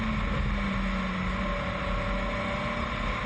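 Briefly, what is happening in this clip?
BMW 328i straight-six, fitted with an M50 intake manifold, pulling hard uphill. Its note rises and falls over and over as it accelerates out of bends and backs off into them. Heavy wind rush and tyre-on-road noise sit under the engine throughout.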